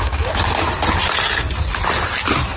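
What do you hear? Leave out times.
Crisp crackling and snapping of fresh cabbage leaves as a just-cut cabbage head is handled and its outer leaves are worked off, in a quick irregular run of sharp clicks.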